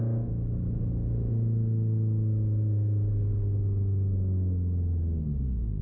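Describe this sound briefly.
The straight-piped 2004 Subaru WRX STI's turbocharged 2.5-litre flat-four is heard from inside the cabin, pulling through the gears and slowing again: its pitch climbs, drops at each shift and falls away repeatedly.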